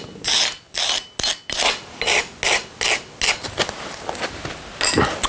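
Pencil scratching on a concrete slab in a series of short, faint strokes as it marks out the outline of bricks, with a pause about four seconds in.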